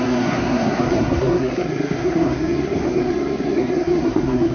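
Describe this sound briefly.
2013 Ford Mustang GT's 5.0-litre V8 being revved.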